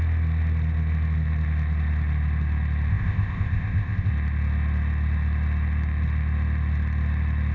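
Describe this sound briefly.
Motorcycle running at road speed, heard through a vehicle-mounted camera as a loud, steady low rumble, with small rises and falls in engine pitch.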